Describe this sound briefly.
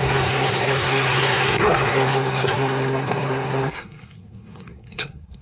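Pita pieces deep-frying in oil.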